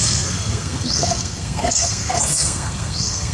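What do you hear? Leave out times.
Forest ambience.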